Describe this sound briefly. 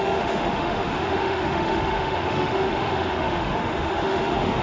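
Steady machinery din: a continuous even noise with no distinct knocks or changes.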